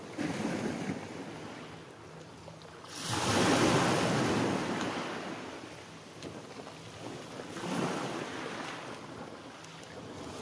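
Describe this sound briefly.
Small waves breaking and washing up a pebble beach.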